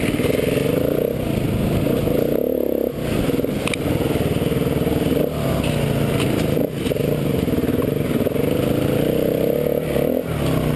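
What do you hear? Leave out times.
KTM 350 EXC-F single-cylinder four-stroke dirt bike engine on the trail, its pitch rising and falling with the throttle and dropping briefly a few times as the rider rolls off. Brief clicks and scrapes from brush and ground hitting the bike come through over the engine.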